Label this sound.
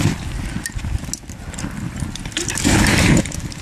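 gas torch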